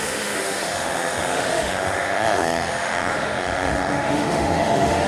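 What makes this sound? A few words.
motorcycle engine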